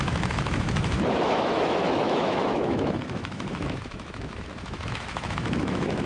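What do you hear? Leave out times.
Loud, rough rush of wind buffeting the microphone over the noise of a light aircraft in flight.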